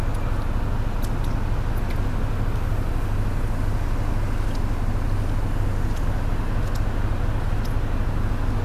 recorded on night ferry travemuende - trelleborg, july 19 to 20, 2008.
Dassow, Germany